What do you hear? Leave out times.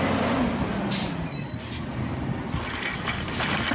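Automated side-loader garbage truck at work: the diesel engine runs steadily while the hydraulic arm grips and lifts a wheeled cart.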